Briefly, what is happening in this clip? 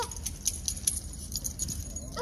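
Canada geese honking in short agitated calls, defensive at a dog in their water.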